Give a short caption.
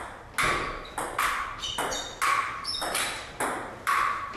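Table tennis rallies.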